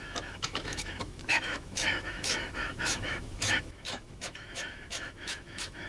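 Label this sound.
ratchet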